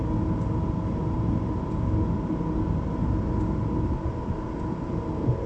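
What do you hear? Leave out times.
Steady drone of a ship's engine-room machinery, with running diesel generators and ventilation, heard in the engine control room. A low rumble runs under a steady high tone, evenly throughout.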